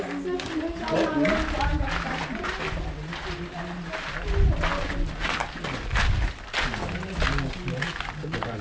Wiehl, Deutschland - Tropfsteinhöhle Wiehl / Stalactite Cave Wiehl
Mit einer Gruppe in der Tropftsteinhöhle.
With a group in the Stalactite Cave Wiehl.